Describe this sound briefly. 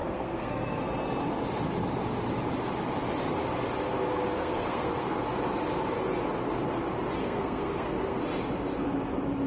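Cabin noise of an SMRT C751B metro train (Kawasaki Heavy Industries / Nippon Sharyo) running between stations: a steady rumble of wheels on rail with motor hum and some wheel squeal.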